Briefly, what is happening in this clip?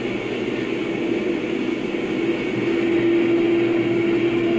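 Diesel locomotives of a coal train working past, a steady engine drone over rail and track noise.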